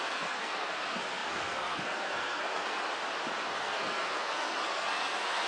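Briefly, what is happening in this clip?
Steady rush of a fast-flowing creek running over rocks.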